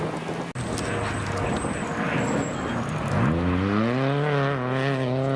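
Rally car engine under hard load. After a short burst of a car at steady revs, gravel and tyre noise fill about three seconds. Then the VW Golf II's engine climbs steeply in pitch as it accelerates out of the corner, holds high revs, and drops near the end at a gear change.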